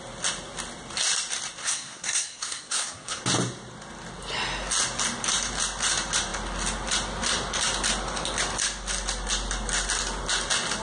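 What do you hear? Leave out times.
A 3x3 speed cube being turned fast by hand: bursts of rapid clicking and clacking as its layers snap round, broken by short pauses, with a few louder single knocks.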